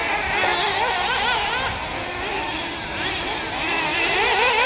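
Several 1/8-scale nitro RC buggy engines racing together, their high-pitched whine repeatedly rising and falling as they accelerate and brake. The sound grows louder near the end.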